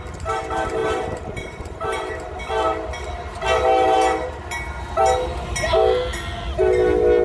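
Norfolk Southern freight locomotive's multi-chime air horn sounding a string of about eight short and long blasts as the train passes, with the longest blast about halfway through. The low rumble of the locomotives and cars runs underneath.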